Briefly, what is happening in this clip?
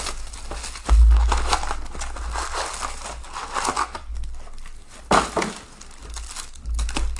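Trading-card pack wrappers from a 2019-20 O-Pee-Chee Platinum hockey box being torn open and crinkled, in irregular bursts of crackling, over a steady low hum.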